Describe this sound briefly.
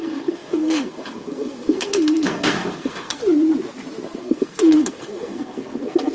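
A flock of domestic pigeons, Macedonian Dunek, cooing continuously in overlapping low, wavering calls.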